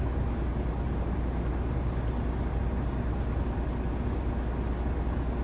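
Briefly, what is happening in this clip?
Semi truck's diesel engine idling at a standstill, a steady low rumble heard from inside the cab.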